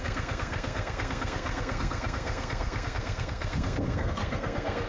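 Motorcycle engine running at low revs, a steady rapid throb, with a light knock about four seconds in.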